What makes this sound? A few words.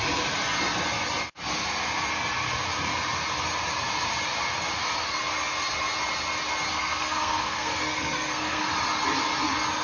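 hair dryer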